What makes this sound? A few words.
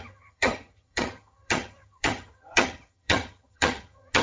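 wood striking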